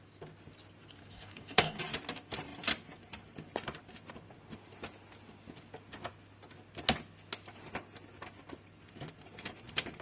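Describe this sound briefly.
Irregular clicks, taps and short clattering rattles of hands handling computer hardware, over a faint steady low hum.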